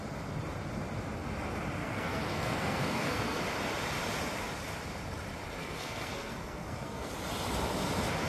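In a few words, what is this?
ocean surf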